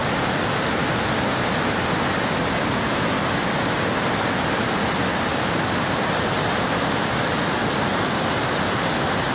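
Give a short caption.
Muddy flash-flood water rushing over a rocky waterfall in a steady, loud whitewater rush; the river is in spate, running fast and hard.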